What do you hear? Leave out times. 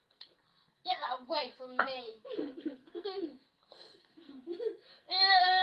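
Young girls' voices giggling and squealing without words.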